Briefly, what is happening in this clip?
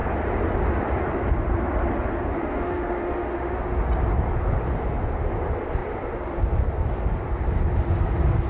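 Boeing 747-400's four turbofan engines running at low taxi power.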